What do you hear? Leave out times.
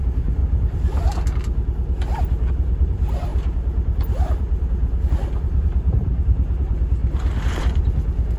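Steady low drone of the yacht's engine.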